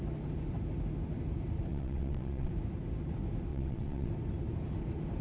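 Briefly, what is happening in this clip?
Steady road and engine noise heard from inside a moving car, with a constant low hum.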